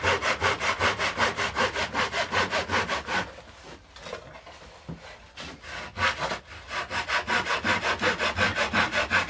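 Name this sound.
hand saw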